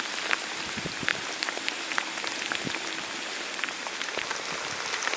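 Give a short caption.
Steady rain, with many separate drops striking close by as short ticks over the hiss.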